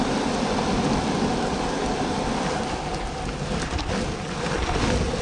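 Longboard wheels rolling on pavement, a continuous low rumble, with wind buffeting the microphone and a few faint ticks.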